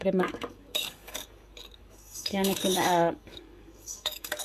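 Metal spoons clinking against a stainless steel mixing bowl, with a cluster of sharp clinks about a second in and more near the end.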